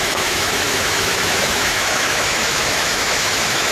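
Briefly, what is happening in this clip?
Steady rush of water falling down a pool's stone water-wall feature.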